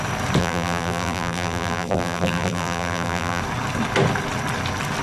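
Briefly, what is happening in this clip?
Mung beans in coconut milk simmering in a frying pan, a steady bubbling hiss with a few sharp pops.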